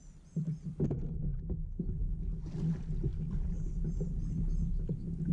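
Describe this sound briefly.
Water slapping against a kayak hull, picked up by a camera mounted on the boat: a steady low rumble with scattered knocks from the hull and fishing gear while a big catfish is played on rod and reel.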